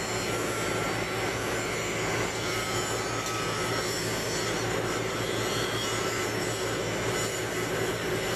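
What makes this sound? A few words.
machinery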